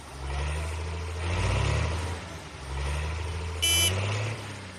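Tractor engine running and revving up and down in waves, with one short horn beep near the end.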